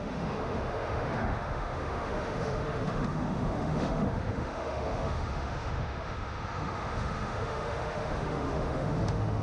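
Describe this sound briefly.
Heavy diesel wrecker truck running, its engine mixed with gusty wind rumbling across the microphone.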